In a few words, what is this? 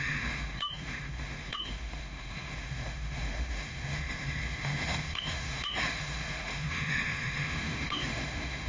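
snow riding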